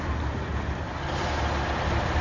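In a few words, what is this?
truck engine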